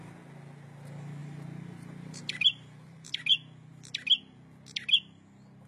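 Caged prenjak songbird calling: four loud, sharp chirps in a row, a little under a second apart, starting about halfway in. A steady low hum runs underneath.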